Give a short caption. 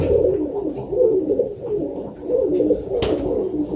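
A flock of Alföldi-Körösi tumbler pigeons cooing continuously, many low coos overlapping in a rhythmic run.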